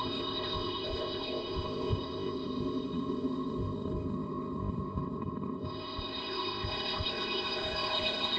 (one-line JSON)
{"title": "boxberg, transnaturale, installation, klangplateau - boxberg o/l, installation klangtableau recording 02", "date": "2009-11-26 20:48:00", "description": "long recording of the sound lab work during the transnaturale 2009 - here: water ambience based on local field recordings", "latitude": "51.40", "longitude": "14.57", "altitude": "133", "timezone": "Europe/Berlin"}